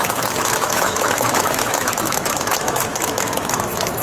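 Audience applauding: a dense, steady patter of many hands clapping.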